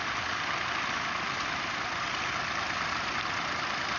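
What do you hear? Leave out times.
Vintage tractor engines running steadily while pulling ploughs.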